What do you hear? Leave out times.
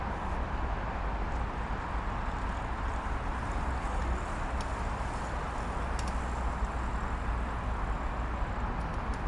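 Steady rumble of road traffic from the elevated roadway overhead, heavy in the low end.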